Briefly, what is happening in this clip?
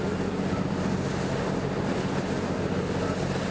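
A boat's engine running steadily, with wind buffeting the microphone and the wash of choppy water.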